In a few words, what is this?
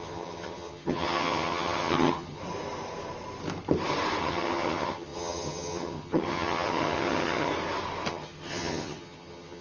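gas mask breathing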